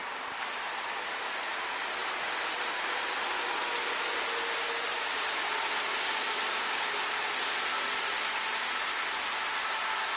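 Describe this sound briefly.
Steady rushing hiss of rain, with faint, slightly wavering whines from electric railcars moving through the station.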